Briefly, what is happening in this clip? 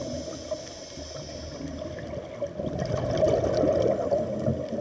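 Scuba diver breathing through a regulator underwater. A thin hiss on each inhale alternates with four louder rushes of exhaled bubbles.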